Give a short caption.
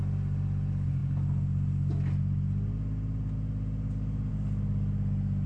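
Excavator's diesel engine running steadily while it works, with a few sharp metal clanks.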